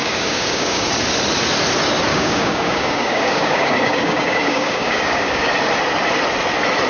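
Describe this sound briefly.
Loco-hauled freight train of tank wagons coming out of a tunnel and passing close by at speed.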